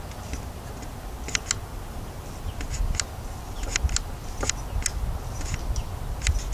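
About ten sharp, short clicks at irregular intervals over a faint low rumble.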